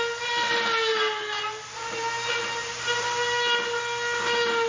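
Small handheld power tool running with a steady high whine, cutting the plastic of a front bumper lip. Its pitch sags briefly about a second in and again near the end, as the tool is loaded.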